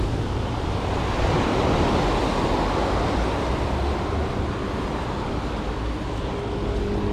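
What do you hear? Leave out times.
Small surf breaking and washing up the beach in repeated swells.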